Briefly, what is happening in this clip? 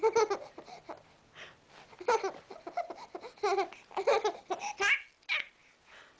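Infant girl laughing in several short bursts of laughter.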